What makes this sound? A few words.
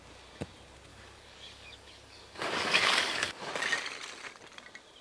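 charcoal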